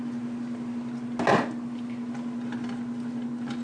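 A single sharp clack of a kitchen utensil against a frying pan about one and a half seconds in, over a faint steady hum. Otherwise quiet handling as vegetables are stirred in the pan.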